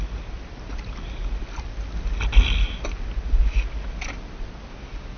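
Water splashing and knocks as a northern pike is grabbed by hand and lifted from the lake over the side of a boat, over a low rumble of wind on the microphone. The loudest splashes and knocks come about two and a half seconds in, with another near the end.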